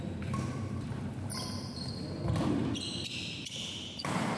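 Doubles badminton rally: rackets hitting the shuttlecock, and shoes squeaking sharply on the court about one and a half and three seconds in.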